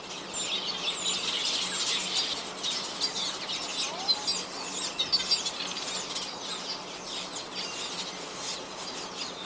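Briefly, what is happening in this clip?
A weaver colony chattering: a dense mass of high chirps, squeaks and buzzy notes from many birds at once.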